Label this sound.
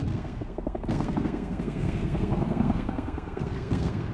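helicopter gunfire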